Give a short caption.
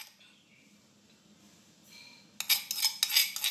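Metal spoon scraping and clinking inside a stone mortar as pounded chili and garlic paste is scooped out.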